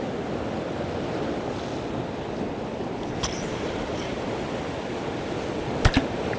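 Ocean surf washing against a rocky shore: a steady rushing noise, with a few sharp clicks or knocks, the loudest about five and a half seconds in.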